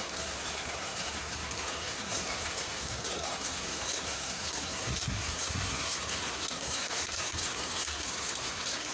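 Scissors snipping through brown pattern paper: a run of short, crisp clicks that come thicker from about halfway through, over a low steady hum.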